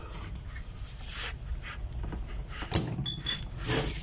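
Paper and mat board being handled and shifted on a desk: faint rustling and scraping, with a sharp click about three seconds in.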